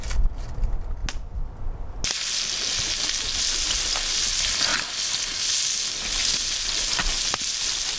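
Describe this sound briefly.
Potatoes, onions, peppers and sausage frying in a pan over a small wood stove.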